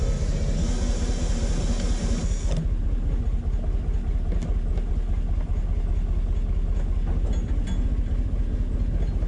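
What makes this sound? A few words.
wire stripper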